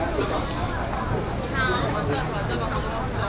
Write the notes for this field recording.
Night Market, Sony PCM D50 + Soundman OKM II